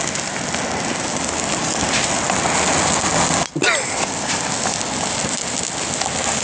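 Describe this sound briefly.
Accelerant-soaked plastic toy train track burning, a steady hiss of flame with scattered crackles.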